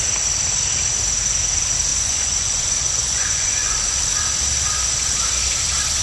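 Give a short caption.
Insects chirring in one steady, unbroken high-pitched drone, over a low rumble.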